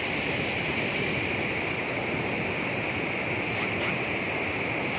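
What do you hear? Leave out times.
Steady rush of white water from a river pouring over a rocky waterfall lip.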